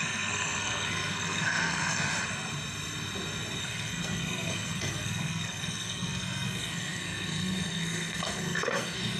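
Hand-held gas brazing torch burning with a steady hiss while a copper refrigerant line on a refrigerator compressor is brazed, with a few sharp clicks and knocks near the end.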